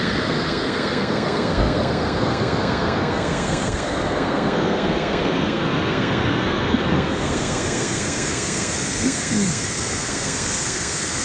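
Salto del Mortiño waterfall rushing: a steady, even noise of falling water.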